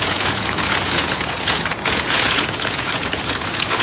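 Crumpled brown kraft packing paper rustling and crinkling as it is pulled apart by hand, a steady run of small crackles.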